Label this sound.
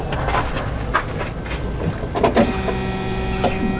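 electric fan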